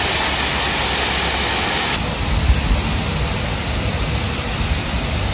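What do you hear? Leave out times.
Steady rushing, hiss-like outdoor noise with no distinct events, in several takes cut together.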